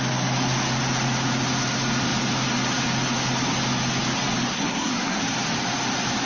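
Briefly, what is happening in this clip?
Rice huller mill running steadily, husking paddy, with a loud, even machine drone.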